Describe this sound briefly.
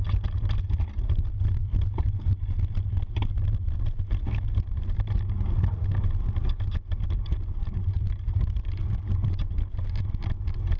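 Wind rushing over an action camera's microphone during a fast mountain-bike descent on a dirt trail: a loud, steady low rumble with many small clatters and knocks from the bike over rough ground.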